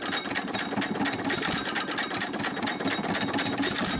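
A 1925 Baker Monitor 1¼ hp hit-and-miss pump jack engine running warm, with a fast, even clatter of sharp mechanical clicks.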